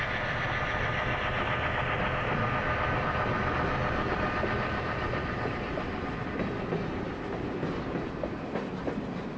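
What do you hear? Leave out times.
Diesel freight train passing.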